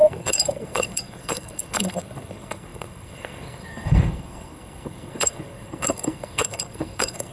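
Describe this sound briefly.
Chickens pecking feed pellets out of a drinking glass held in a hand: irregular sharp taps and clinks of beaks on the glass.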